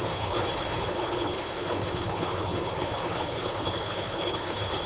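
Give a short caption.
Steady running hum and hiss heard inside a 1977 Hitachi traction elevator car as it travels upward between floors, with a faint, even high whine over it.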